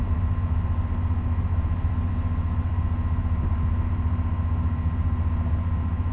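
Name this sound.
hum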